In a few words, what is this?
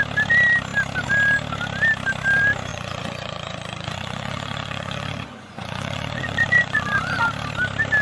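tractor engine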